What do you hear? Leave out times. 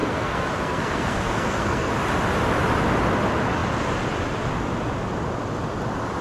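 Car driving along a road.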